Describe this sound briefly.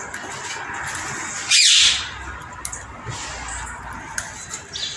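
Indian ringneck parakeets squawking.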